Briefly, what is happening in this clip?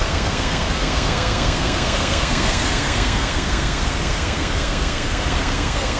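Steady rushing of a waterfall.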